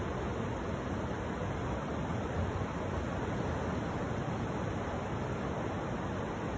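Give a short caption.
River water rushing steadily past over rapids.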